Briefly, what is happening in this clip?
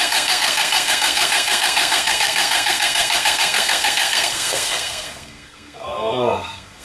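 Starter motor cranking a Mazda WL-T four-cylinder turbo diesel that does not fire, its glow plugs out for a compression test on cylinder four.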